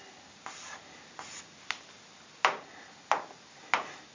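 Stylus pen on an interactive display screen: a few short scratchy drawing strokes and about five sharp taps in the second half as the pen picks options from the on-screen palette.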